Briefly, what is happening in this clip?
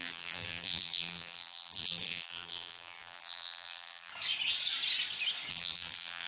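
A flock of budgerigars chattering and chirping: dense high chirps come in loud bouts, with quieter stretches between.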